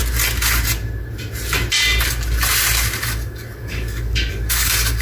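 Kitchen handling noises: a run of rustles and light knocks of things being picked up and set down, with a sharper knock about one and a half seconds in as the loudest sound, over a steady low hum.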